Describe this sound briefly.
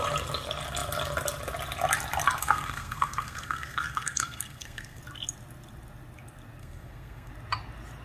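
Brewed oolong tea poured in a thin stream from a ceramic teapot into a glass pitcher. The splashing note rises in pitch as the glass fills.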